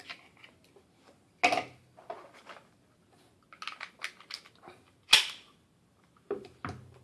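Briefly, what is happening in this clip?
Metallic clicks and clacks of an H&K HK4 pistol and its magazine being handled, coming irregularly.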